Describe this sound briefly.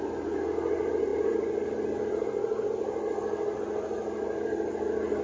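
Steady drone of a river ferry's engines heard on board, an unbroken hum with several constant tones.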